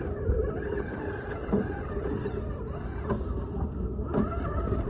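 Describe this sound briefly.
Small electric motors and geared drivetrains of radio-controlled rock crawlers whining faintly, the pitch wavering up and down as they crawl over rock.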